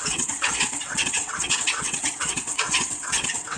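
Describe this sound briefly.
Old Ruston stationary diesel engine running steadily with a fast, even metallic clatter, driving a belt line shaft and a toka chaff cutter.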